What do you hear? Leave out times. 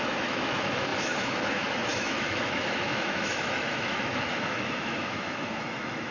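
Freight train of hopper wagons rolling past.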